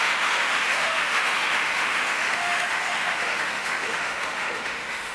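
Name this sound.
audience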